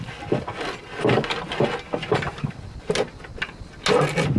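Scattered metallic clicks, taps and knocks from hands and parts working on a disassembled portable generator's alternator end, the sharpest knock about a second in and a short cluster of clanks near the end.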